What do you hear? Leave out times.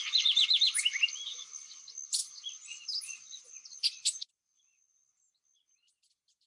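Field recording of Passerini's tanager calling.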